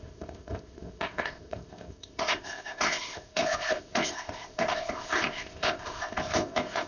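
Metal whisk stirring flour into melted butter in a stainless steel sauté pan, the start of a roux: after a few light clicks, quick repeated scraping and clinking strokes against the pan begin about two and a half seconds in, with the pan ringing faintly and the butter sizzling under it.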